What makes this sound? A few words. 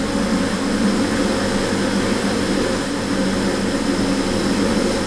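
background noise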